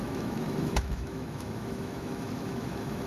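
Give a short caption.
Inside the cabin of a Fokker 100 on its takeoff run: the steady noise of its two rear-mounted Rolls-Royce Tay turbofans at takeoff power with a steady hum, over the low rumble of the wheels on the runway.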